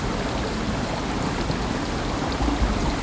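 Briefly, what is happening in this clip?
Steady rushing noise like a running stream.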